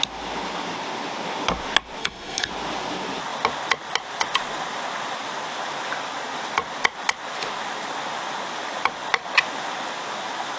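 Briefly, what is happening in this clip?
A knife blade chopping into a bamboo tube laid on a wooden log.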